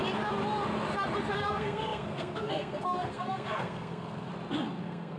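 People talking in the background over a steady low drone.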